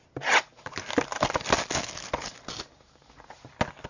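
Trading card packs being handled and opened: a quick tearing rustle about half a second in, then a couple of seconds of dense rustling, scraping and light clicks that thins out, with one sharp click near the end.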